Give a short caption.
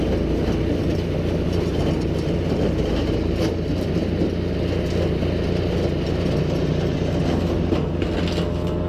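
Nova GTS1500 wood chipper's engine running steadily at working speed.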